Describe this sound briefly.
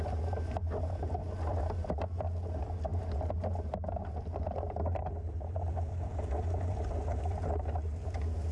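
Case IH Puma 240 tractor's six-cylinder diesel working under load while pulling a reversible plough, a steady drone with a held whine.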